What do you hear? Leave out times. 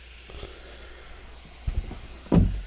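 Cola poured from a plastic bottle into a glass, fizzing.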